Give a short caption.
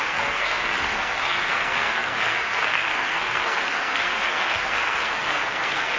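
Concert audience applauding steadily through a curtain call.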